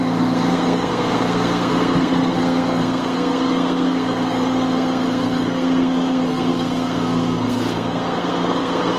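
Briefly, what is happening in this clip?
Roll-off truck's diesel engine running to drive its hydraulic hoist while a steel dumpster is lowered off the tilted bed onto the road, the engine's pitch shifting several times.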